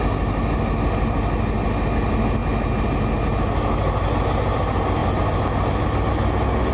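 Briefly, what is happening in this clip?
Diesel engines of a Class 43 High Speed Train power car running under power as the train moves past the platform.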